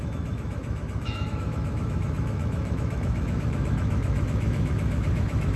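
Motorboat engine running steadily with a fast even beat, growing slightly louder, and cut off abruptly at the end.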